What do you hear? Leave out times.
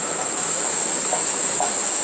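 Steady high-pitched drone of insects.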